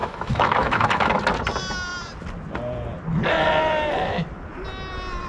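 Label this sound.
sheep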